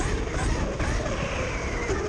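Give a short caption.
Electric Traxxas RC truck driving on concrete.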